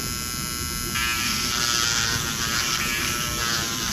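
Makartt Stephanee rechargeable nail drill running at 10,000 RPM with a steady whine. About a second in, the bit is pressed into plastic and grinds through it, and the motor keeps running under the pressure without stalling.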